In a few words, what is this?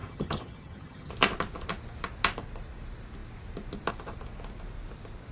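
toy figurine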